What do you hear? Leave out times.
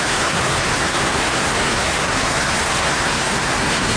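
Steady rain falling, with fine drop ticks throughout.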